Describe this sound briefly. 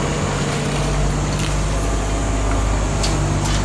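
Bobcat E19 mini excavator's diesel engine running steadily as it digs and loads soil and rubble. Several sharp knocks of the bucket and stones come through it.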